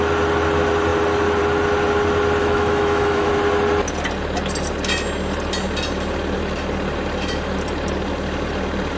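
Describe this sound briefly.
A heavy digging machine's diesel engine running, with a steady hydraulic whine as its boom swings in over a truck's engine bay.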